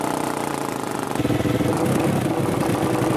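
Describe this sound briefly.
Quad (ATV) engine running steadily throughout.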